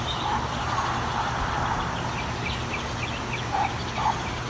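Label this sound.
beep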